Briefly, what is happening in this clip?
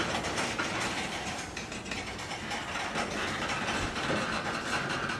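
Freight train covered hopper cars rolling slowly past: a steady rumble of steel wheels on rail, with frequent clicks and knocks.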